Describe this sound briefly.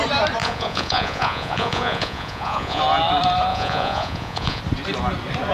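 Voices of footballers and coaches calling out during a training drill, with no clear words, mixed with scattered short thuds and knocks.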